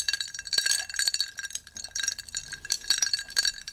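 A long metal spoon stirring a glass of lemon iced tea: rapid, continuous clinking against the glass, with a steady ringing tone.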